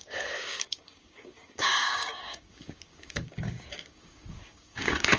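A person drinking fizzy Lucozade from a plastic bottle, with a few short breathy, hissing sounds and bottle and handling noise.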